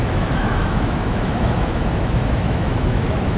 neoscenes: on the way to Darling Harbor